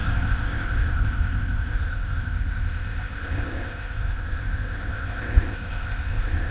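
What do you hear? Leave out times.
Honda CRF150F dirt bike's four-stroke single-cylinder engine under way, its pitch rising and falling again and again as the throttle is worked and gears change.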